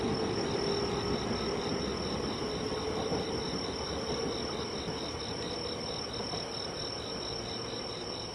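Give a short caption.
Several autumn insects chirping steadily in a chorus, one of them in a fast, even pulsing trill.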